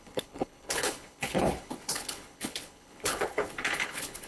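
Hands picking and scraping at the small tape seal on a cardboard box: an irregular run of clicks and scrapes with a soft thump, starting about a second in.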